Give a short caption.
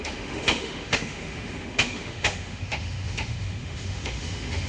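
Passenger coaches rolling past close by with a steady rumble, their wheels clicking in pairs over rail joints.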